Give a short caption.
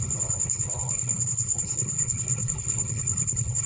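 Cricket trilling steadily in a fast, even pulse.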